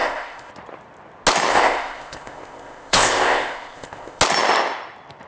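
SCCY 9mm compact pistol fired four times, slow deliberate shots about one and a half seconds apart, each crack followed by a short echo that fades within a second.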